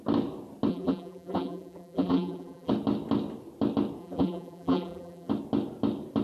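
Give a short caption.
Aerial fireworks going off in quick succession.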